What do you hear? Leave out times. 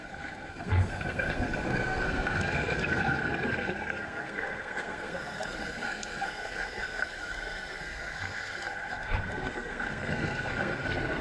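Underwater sound through a camera's waterproof housing.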